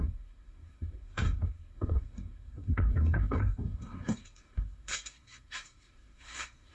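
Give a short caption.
Metal bar clamps being unscrewed, taken off a glued wooden workpiece and set down on a wooden workbench. It comes as an irregular series of clicks, knocks and clatters, with handling noise in between.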